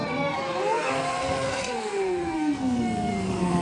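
Sportbike engine revving: its pitch climbs for about a second to a peak, then drops back down over the next second.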